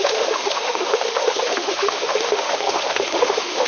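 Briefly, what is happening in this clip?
Small shallow creek trickling steadily, a constant wash of flowing water dotted with many fine drips and ticks.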